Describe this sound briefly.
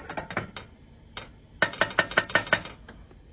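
Stainless steel fork knocking and clinking against a steel pot while stirring boiling pelmeni.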